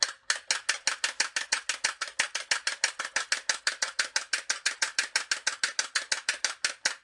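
Rolls Razor blade being stropped in its case: the blade carriage is worked rapidly back and forth along the built-in leather strop, and the blade drops over with a sharp click at each end of the stroke. It makes a fast, even, fairly loud clicking, about seven clicks a second, that stops abruptly near the end.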